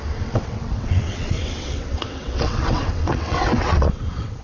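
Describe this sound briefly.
Wind buffeting the microphone in a low rumble.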